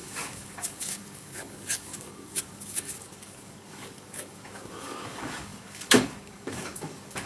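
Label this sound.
lathe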